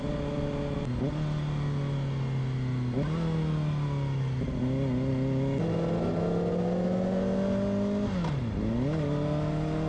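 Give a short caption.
Kawasaki Ninja ZX-4RR's inline-four engine running under way.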